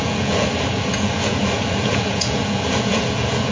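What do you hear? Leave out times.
A steady machine hum, with a few light clinks of a metal fork and spoon against a stainless steel pot.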